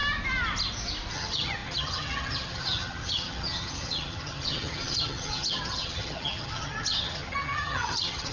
Poznan, Lazarz district, Wilsons Park, kids playing
kids playing and singing on a patch of grass
18 July 2010, ~11:00